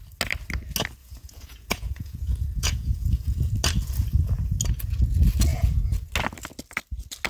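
Irregular sharp knocks and cracks, scattered through, over a low rumble that swells in the middle and fades near the end.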